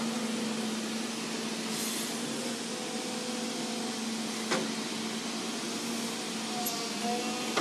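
Volvo excavator's diesel engine running steadily with an even drone. Two sharp knocks come about four and a half and seven and a half seconds in.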